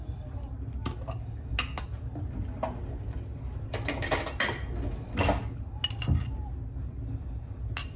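A metal fork clinking and scraping against a glass jar of capers while capers are scooped out. There are scattered light clicks, a dense run of clinks and scrapes about halfway through, and a few sharp clinks near the end.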